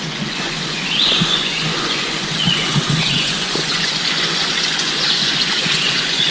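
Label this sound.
birds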